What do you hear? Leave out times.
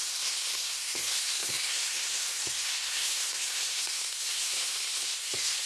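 Shredded chicken, spring onions and red chilies sizzling steadily as they are stir-fried in a hot metal wok, with the spatula scraping and clicking against the pan many times.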